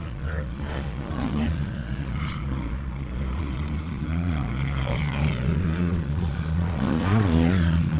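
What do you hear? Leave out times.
Motocross dirt bike engines revving on the track, the engine note rising and falling as riders accelerate and shift.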